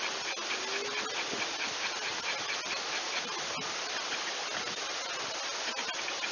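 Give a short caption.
Creek water rushing.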